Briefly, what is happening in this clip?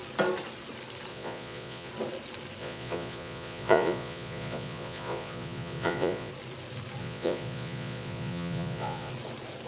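Water boiling in a stainless steel pot over a gas burner, a steady bubbling hiss. A metal ladle clinks and scrapes against the pot several times, some strikes ringing briefly, as boiled cucumbers are lifted out.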